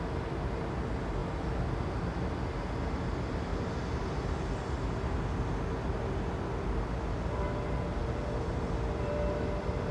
La Rochelle, France - Sirène sèves
1er mercredi du mois
Couple ORTF DPA 4022 +Rycotte windjammer + SONOSAX + R4 PRO